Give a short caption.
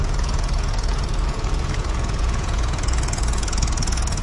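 A wooden river boat's engine running steadily at idle, a deep low drone.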